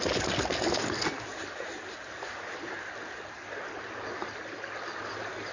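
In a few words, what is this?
river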